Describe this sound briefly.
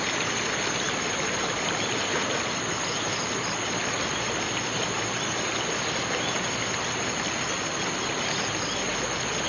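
Swollen river after a flood, its fast current rushing steadily.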